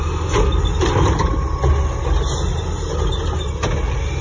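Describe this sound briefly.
Natural-gas front-loader garbage truck with a Curotto-Can arm running while its hydraulics lift a recycling cart over the cab and empty it, with a whine that rises and falls and several sharp clanks and bangs from the cart and arm.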